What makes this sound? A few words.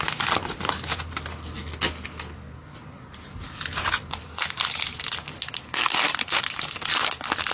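foil wrapper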